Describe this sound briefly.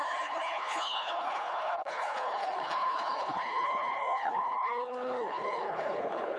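Crowd whooping and cheering.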